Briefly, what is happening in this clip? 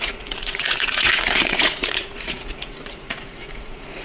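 A Panini Prizm football card pack being torn open by hand.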